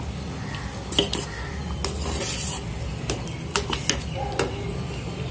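Steel spoon stirring soft cooked flattened rice and grated coconut in a stainless steel pot: a wet squelching stir with several sharp clicks of the spoon against the pot, over a steady low hum.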